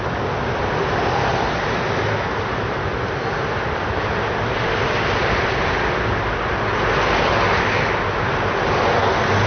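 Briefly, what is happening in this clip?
Outdoor road traffic noise with wind on the microphone, a steady rush that swells and fades as vehicles pass.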